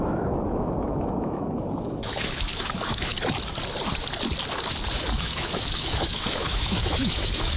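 Seawater rushing and splashing right at an action camera's microphone as a surfboard moves through whitewater. It is muffled at first, then about two seconds in it suddenly opens into a loud hiss of spray with many small splashes.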